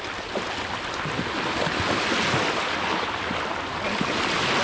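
Saltwater waves washing onto the shore: a steady rushing that swells about halfway through.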